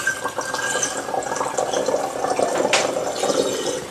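Dilute sulfuric acid poured from a plastic jug through a plastic funnel into a glass jar, a steady trickle of liquid filling the jar, with one sharp click about three seconds in.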